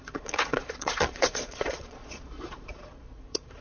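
A cardboard trading card box being handled and turned over in the hands: a run of sharp crackles and clicks over the first two seconds, then quieter rustling with a few faint ticks.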